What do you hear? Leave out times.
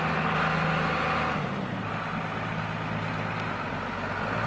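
New Holland M135 tractor's six-cylinder diesel engine working under load, pulling a plough through mud.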